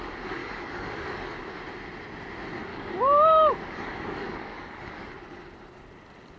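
Wind and water rushing over an action camera's microphone while a kitesurfer rides through choppy sea. About three seconds in, one loud, short wordless vocal call rises, holds and falls in pitch.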